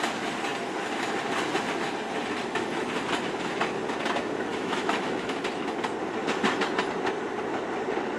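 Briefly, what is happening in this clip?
New York City subway train of R68-series cars rolling slowly through the track switches, its wheels clacking over rail joints and frogs in an uneven run of clicks and knocks.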